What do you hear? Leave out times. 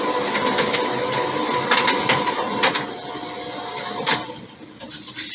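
Kyocera M5526 colour laser multifunction printer running as it prints a status page.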